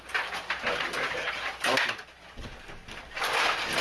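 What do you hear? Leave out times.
Clacks and rattles of a Stiga rod hockey game in play: the plastic players and puck knocking.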